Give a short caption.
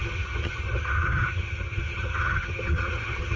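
RS 600 dinghy planing fast.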